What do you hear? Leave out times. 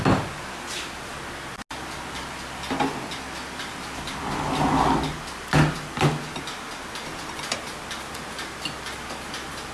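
Kitchenware handled on a table: a few sharp knocks and clatters.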